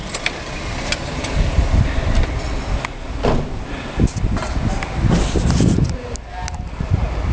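Uneven low rumble and scattered clicks and knocks from a handheld camera being carried while walking, with a sharp knock near the end as the camera is swung round.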